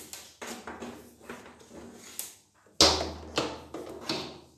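Power cable being wound and handled on a pressure washer's cord holder: rustling and scraping with a run of knocks against the machine's body. The loudest is a sudden thump about two-thirds of the way in, followed by a few lighter knocks.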